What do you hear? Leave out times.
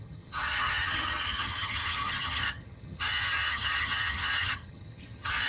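Steel pinion gear being ground against an abrasive disc spinning on an electric motor's spindle.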